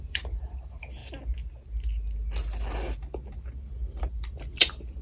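A person eating a red candy close to the microphone: wet smacking and clicking mouth noises with a few soft crunches.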